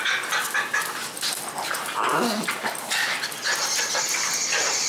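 Dogs playing on a tile floor: claws clicking and tapping, with a short whine about two seconds in and another near the end.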